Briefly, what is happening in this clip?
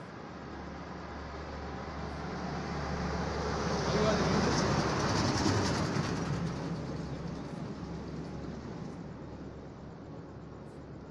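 A road vehicle passing close by.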